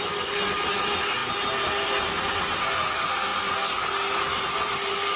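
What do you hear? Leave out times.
Electric hand mixer running steadily at high speed, its beaters whipping egg whites and sugar in a glass bowl: an even motor whine.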